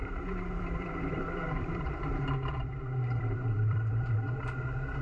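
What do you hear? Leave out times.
Renault Super 5 GT Turbo's turbocharged 1.4-litre four-cylinder engine running hard under load, heard from inside the cabin. Its pitch climbs and drops several times as the driver accelerates and shifts.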